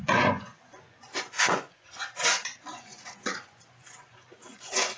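A sealed trading card box being unwrapped and opened by hand: its plastic wrapper and cardboard crinkling and rustling in short, irregular crackles.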